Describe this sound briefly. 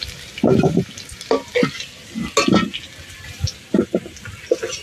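Long metal spatula scraping and clinking against a metal wok as fried potato and taro pieces are lifted out of the oil, in irregular strokes. A faint sizzle of the hot oil runs underneath.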